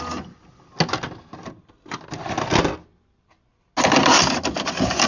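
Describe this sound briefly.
VCR mechanism ejecting a VHS tape.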